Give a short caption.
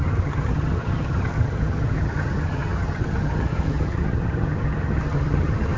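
A car driving steadily along the road, a low, even rumble of road and engine noise.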